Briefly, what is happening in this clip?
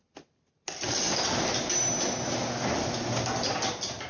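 Electric garage door opener raising a sectional garage door: a click.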